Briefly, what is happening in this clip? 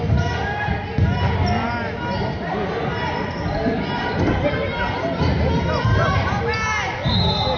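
Basketball game sounds in a reverberant school gym: the ball bouncing on the hardwood court, sneakers squeaking on the floor, and players and spectators calling out.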